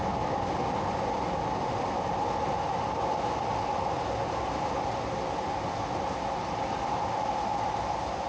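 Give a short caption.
Torrential rain pouring down in a steady roar.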